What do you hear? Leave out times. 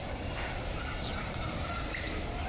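Cattle mooing.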